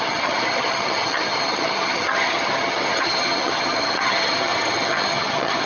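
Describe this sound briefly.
Passenger train rolling past, its wheels clicking over the rail joints.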